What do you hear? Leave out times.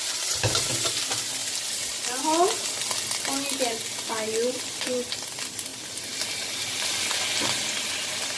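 Chopped scallions sizzling in hot oil in a wok while a metal spatula stirs and scrapes them.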